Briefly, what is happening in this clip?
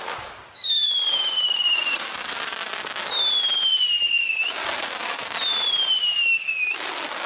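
Fireworks.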